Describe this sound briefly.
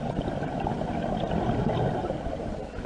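Scuba diver breathing through a regulator underwater: two long bubbling exhalations.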